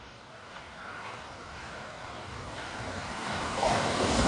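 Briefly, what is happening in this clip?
E657 series limited express passing through a station at speed without stopping. Its rumble builds steadily as it approaches.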